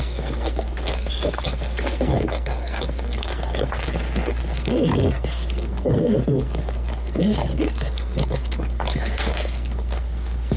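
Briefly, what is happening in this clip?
Boston Terrier mother licking and cleaning her newborn puppies: irregular wet licks and mouth smacks.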